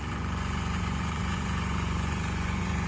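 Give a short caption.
WEIMA diesel walk-behind tractor's single-cylinder engine running steadily while pulling a trailer, its pitch stepping slightly up and down a few times as the engine speed changes.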